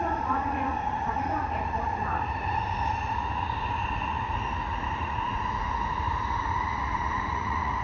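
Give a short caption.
E233-series electric train running through a tunnel.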